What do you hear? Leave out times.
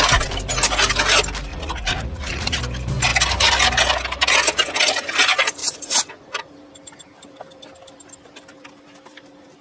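Metal parts of a lathe's overhead drive and its hanging chain being handled.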